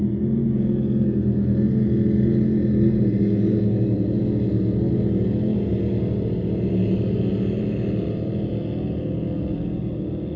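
Racing powerboats' engines running at speed, a steady drone that builds to its loudest about three seconds in, then slowly fades as the boats move away.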